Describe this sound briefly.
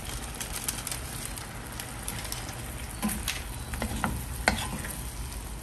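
Wooden spoon stirring chicken and potatoes in coconut milk in a ceramic-coated frying pan, with a soft simmering sizzle under it and scattered light taps and scrapes of the spoon against the pan.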